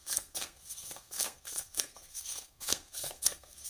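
A deck of tarot cards being shuffled by hand: a quick, irregular run of crisp card snaps and slides.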